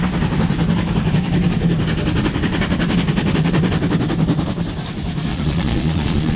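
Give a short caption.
Steam-hauled train passing close by: wheels rumbling and clattering over the rails.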